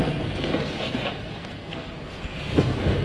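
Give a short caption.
Toyota Sequoia's engine pulling at low speed under load as it crawls over rocks.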